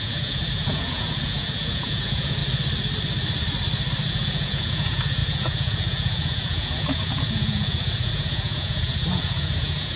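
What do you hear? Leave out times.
A steady, high-pitched insect drone that holds the same pitch throughout, over a low background rumble.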